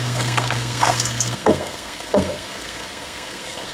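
A few short knocks and thumps close to the microphone, the two loudest about a second and a half and two and a half seconds in. A low steady hum cuts off suddenly just before the first of these.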